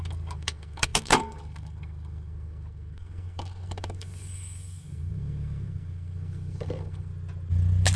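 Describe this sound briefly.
Car tyre rolling over and crushing plastic M&M's candy tubes and candies: repeated sharp cracks and crunches of the plastic breaking.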